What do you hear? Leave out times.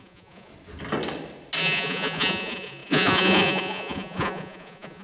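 Ratcheting load locks being released and shifted against a trailer's corrugated aluminum wall: several sharp metallic clanks and clatters, each ringing off briefly.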